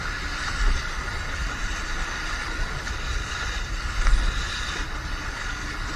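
Wind buffeting the microphone over the steady rush of water along a Laser 2 sailing dinghy's hull under sail in strong wind, with two louder gusts of rumble on the microphone, about a second in and just past four seconds in.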